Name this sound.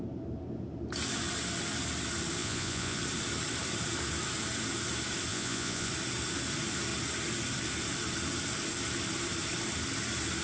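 water tap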